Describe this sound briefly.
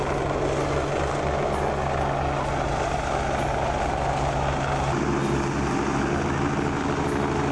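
Helicopter flying low and close.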